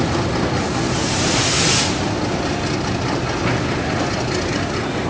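Railway wagons, including a steam crane wagon and its tender, rolling slowly along the track with a steady noise of wheels on rail. A brief hiss comes about a second in.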